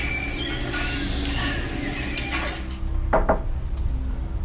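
Knuckles knocking on a door: two quick sharp knocks about three seconds in.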